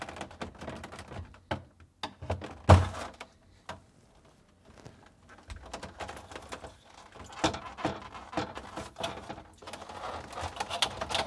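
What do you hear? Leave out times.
Plastic air tower panel in a Whirlpool French door refrigerator being pried and pulled loose.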